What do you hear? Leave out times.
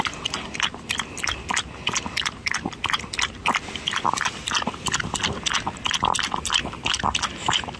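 A dog eating soft, wet food from a plastic bowl.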